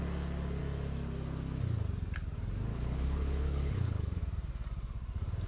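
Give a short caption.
Two-stroke motorcycle engine ridden slowly.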